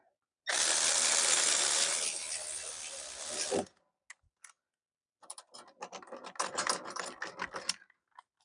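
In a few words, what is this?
power tool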